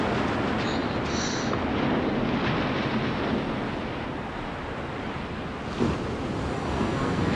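Steady surf and wind on a beach, a continuous even hiss of waves washing ashore, with a brief thump about five and a half seconds in.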